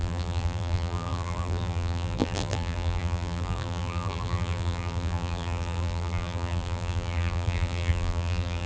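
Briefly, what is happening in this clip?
Field ambience of many small birds chirping and calling over a steady low rumble of wind.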